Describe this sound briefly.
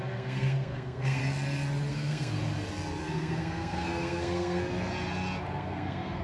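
Engines of several race cars running and revving as they lap an oval track, their pitch rising and falling as they pass.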